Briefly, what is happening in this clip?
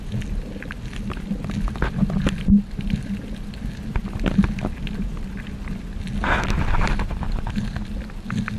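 Underwater sound picked up by a camera in its waterproof housing.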